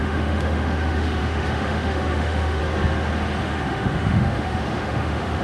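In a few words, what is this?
background hum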